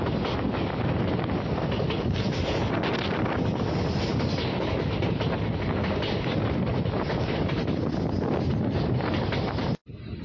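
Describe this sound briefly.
Passenger train heard from on board while running, with wind buffeting the microphone over a loud, steady rumble.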